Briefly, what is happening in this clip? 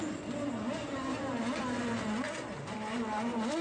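High-revving engine of a C Class model racing catamaran (up to 30cc, nitro or petrol) running flat out, its pitch wavering rapidly up and down.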